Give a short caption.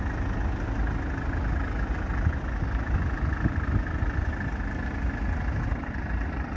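Kia Bongo III 1.2-ton truck's engine idling steadily.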